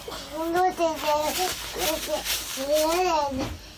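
A young child's voice: several short, high-pitched phrases that rise and fall in pitch.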